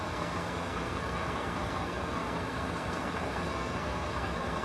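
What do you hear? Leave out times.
Steady engine idling and road traffic noise, with a steady high whine running underneath.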